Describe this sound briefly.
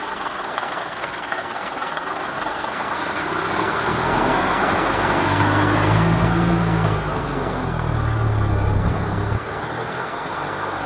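Kubota M6040SU tractor's diesel engine working under load while pulling a rotary tiller through dry soil.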